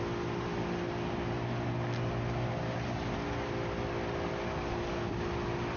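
A steady motor hum over a haze of background noise.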